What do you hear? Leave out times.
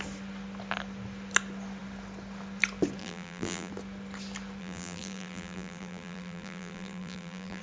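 Close-miked eating sounds: wet chewing and mouth smacks of rice and salted fish eaten by hand, with scattered sharp clicks, over a steady low hum.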